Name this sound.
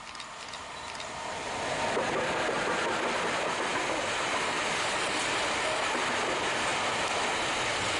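freight train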